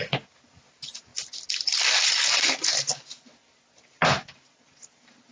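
A 2014-15 Upper Deck Series 2 hockey card pack wrapper being torn open and crinkled for about a second and a half, followed a little later by one short tap.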